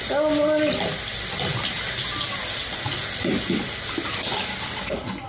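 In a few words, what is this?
faucet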